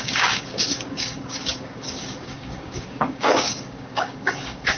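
A thin plastic deli bag rustling and crinkling in a few short bursts as food is handled, over a steady low background hum.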